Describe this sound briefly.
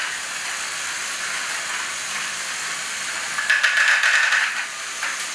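LEGO Great Ball Contraption modules running: plastic Technic gears and mechanisms whirring and ratcheting as plastic balls rattle through the lifts and chutes.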